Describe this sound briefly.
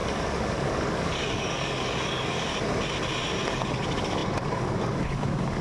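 Cessna's single-engine piston engine and propeller droning steadily, heard from inside the cabin during the approach and landing.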